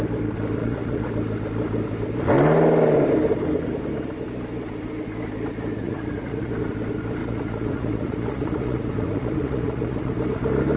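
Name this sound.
car engine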